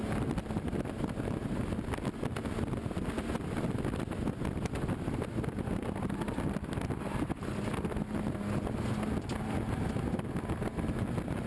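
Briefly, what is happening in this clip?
Race car engine running hard at racing speed, heard from inside the cockpit.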